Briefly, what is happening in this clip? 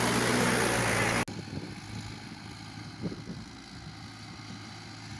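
Diesel tractor engine pulling a loaded trolley, running steadily and growing louder as it approaches.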